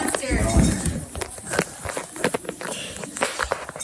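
Scattered knocks and taps with footsteps, from a handheld phone being carried and jostled, and a faint voice in the first second. The strongest knock comes a little under two seconds in.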